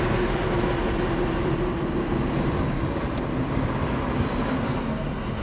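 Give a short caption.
Car driving on a paved road.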